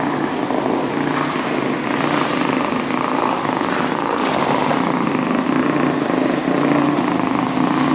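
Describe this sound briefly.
Siamese kitten purring softly and steadily while being stroked.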